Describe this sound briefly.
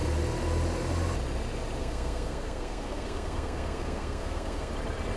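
Motorcycle running at road speed on a wet road: steady engine and road noise.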